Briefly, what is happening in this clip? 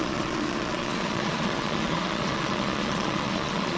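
Catfish and eggplant sizzling in a nonstick wok while a silicone spatula stirs them.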